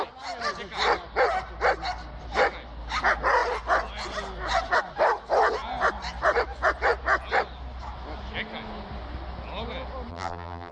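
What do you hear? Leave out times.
German shepherd-type dogs barking rapidly and continuously at a decoy with a bite sleeve during protection training.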